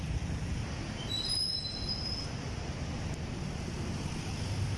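City street traffic: a steady low rumble of cars, with a brief high-pitched squeal about one and a half seconds in.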